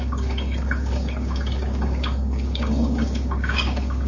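A person chewing a mouthful of food, with scattered small mouth clicks over a steady low hum.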